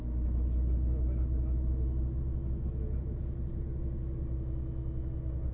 Poznan, bus depot departure terminal - seat taken
(binaural)waiting for the bus to depart. passengers getting in, taking their seats, taking of their coats, putting away their bags, talking in muffled voices, making phone calls. bus leaves the depot.